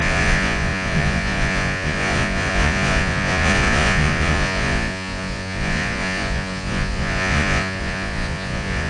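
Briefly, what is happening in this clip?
Motorcycle engine running as the bike rides a rough dirt track, mixed with heavy wind rumble on the microphone; the level swells and eases with the riding.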